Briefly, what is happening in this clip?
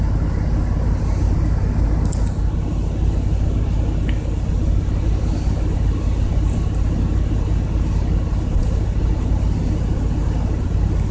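Steady low rumble of wind buffeting the microphone as a thunderstorm approaches, swelling slightly now and then.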